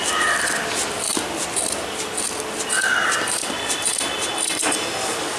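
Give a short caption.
Scissors snipping through a thick bundle of macrame cord, a run of short, faint cuts one after another.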